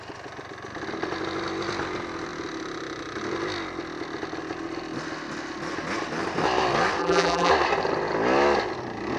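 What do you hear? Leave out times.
Dirt bike engine revving up and down.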